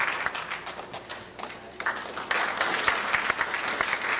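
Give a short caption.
Audience applauding.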